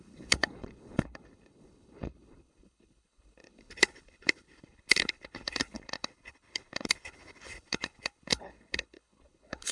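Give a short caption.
Handling noise from a camera being carried and set up: irregular sharp clicks, knocks and scrapes.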